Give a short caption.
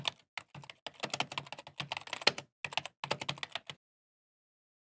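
Keyboard typing.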